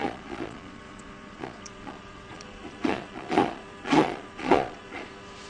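Neff dishwasher running with a steady electrical hum. A brief surge comes right at the start, then four louder swelling surges about half a second apart in the second half.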